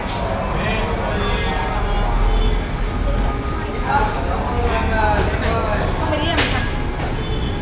Si Lom, Khwaeng Silom, Khet Bang Rak, Krung Thep Maha Nakhon, Thailand - Hindutempel Sri Maha Mariamman mit Betautomat und Priestern Bangkok
At the Sri Maha Mariamman Hindu temple in Bangkok. Intense atmosphere of hindu believers as well as others seeking support in fertility. There is a permanently looped chant coming from loudspeakers, and there are priests mumbling certain phrases when believers bring offerings to the responsible god.